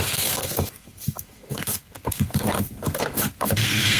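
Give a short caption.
Close-miked crinkling and rustling of printed wrapping paper and a clear plastic bag as a small press-on nail case is wrapped and bagged, with frequent small taps and clicks from handling.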